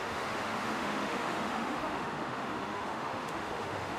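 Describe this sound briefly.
Road traffic on a city street: cars and a bus passing.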